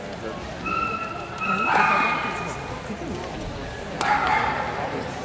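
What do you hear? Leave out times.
A dog in the show hall gives a high, steady whine.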